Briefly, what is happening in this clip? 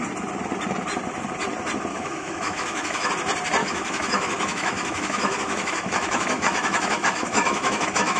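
Custom CoreXY 3D printer printing PLA at up to 1000 mm/s with 40,000 mm/s² acceleration: the stepper motors and the fast-darting toolhead and gantry make a dense buzzing, whining machine noise that flickers with every rapid change of direction and swells louder in stretches as the moves change.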